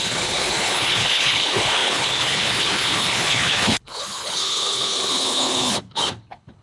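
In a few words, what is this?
drill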